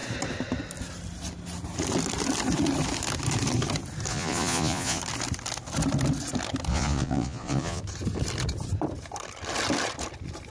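Plastic wrapping crinkling and a cardboard box rustling as a new shock absorber is unwrapped and lifted out of its box, with irregular crackle and a few light knocks.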